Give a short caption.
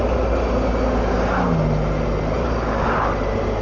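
Triumph Explorer's three-cylinder engine running on the road with wind rushing past.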